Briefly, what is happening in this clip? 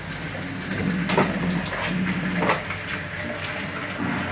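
A few soft clicks and knocks from an electric rice cooker and its inner pot being handled, over a steady hiss.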